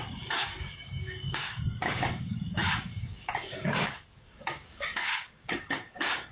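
Flat metal spatulas chopping kothu parotta on an iron griddle: sharp metal-on-metal strikes in a rhythm, about two a second, some in quick pairs.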